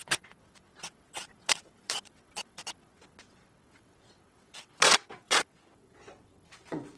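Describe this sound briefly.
Metal clinks, knocks and scraping of tools and parts as the rear suspension and exhaust are unbolted under a lifted car.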